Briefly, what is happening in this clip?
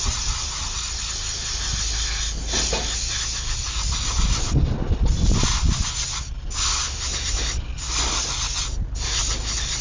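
Compressed air hissing as a blow gun blasts dust out of a truck's paper air filter element, in long blasts cut by brief pauses as the trigger is let go.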